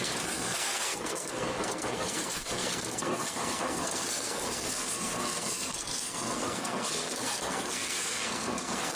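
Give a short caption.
Workshop machinery running with a dense, steady metallic clatter and hiss.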